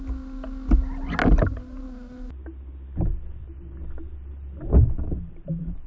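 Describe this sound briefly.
Underwater sound picked up by a submerged camera: a steady low hum and rumble with irregular knocks and thuds.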